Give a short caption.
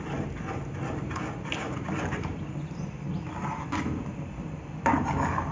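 Metal spoon stirring a thick corn pie mixture in a metal pot.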